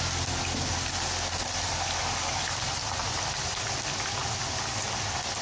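Chicken croquettes shallow-frying in hot oil in a pan: a steady sizzle with scattered small crackles and pops.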